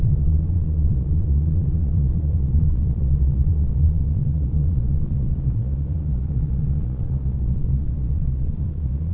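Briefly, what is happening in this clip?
A car driving along.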